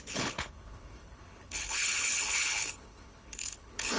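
A few sharp mechanical clicks, then a harsh scrape lasting about a second, starting just under two seconds in.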